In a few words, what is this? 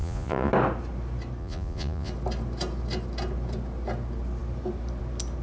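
hand tools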